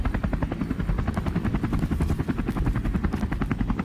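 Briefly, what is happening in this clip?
Helicopter rotor chopping steadily and rapidly, an unbroken loud drone.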